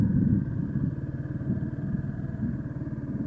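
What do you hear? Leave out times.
A 125cc motorcycle engine running under throttle as the bike is ridden.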